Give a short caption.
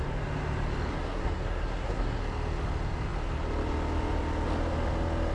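Motor scooter engine running under way, its pitch steady for long stretches and rising as it speeds up, over a heavy low rumble of road and riding noise.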